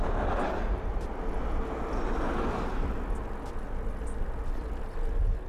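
Wind buffeting the microphone of a moving bicycle, with a steady low rumble, as two cars pass, one about half a second in and another about two and a half seconds in.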